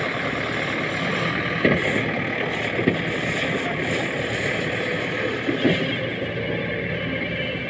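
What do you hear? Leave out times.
Tractor diesel engine running steadily under load while it drags a trench-backfilling attachment that pushes the dug soil back into the trench, with a few short knocks.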